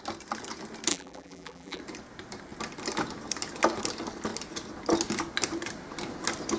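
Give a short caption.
Irregular clicks, snaps and light knocks of a Transformers Masterpiece Optimus Prime toy figure's jointed parts being turned, folded and pushed into place by hand.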